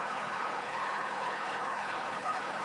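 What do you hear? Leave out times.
Tractor engine running steadily under way.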